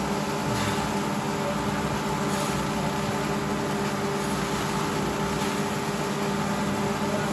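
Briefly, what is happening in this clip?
Small stationary engines of grass chopper machines (forage choppers) running steadily together while green fodder is fed through and chopped, with a few short knocks from the cutting.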